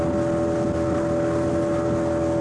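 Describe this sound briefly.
Motorboat engine running steadily at speed, a constant drone, over the rush of wind and water as the boat moves.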